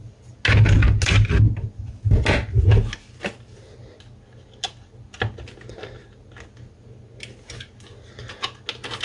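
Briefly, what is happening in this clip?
Hard plastic clicking and knocking as a 3D-printed stock is handled and fitted onto an airsoft M4 lower receiver.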